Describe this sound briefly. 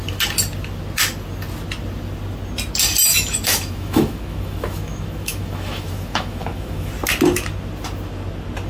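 Scattered metallic clicks and clinks of hand tools and small engine parts being handled during the teardown of a 50cc scooter engine.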